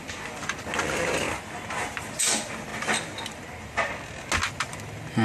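Small plastic clicks and rustling as a T5 LED bulb and its twist-in socket are handled in a car's AC control panel, with several sharp clicks, the loudest about two and a half and just under four and a half seconds in, and a short low-pitched sound near the end.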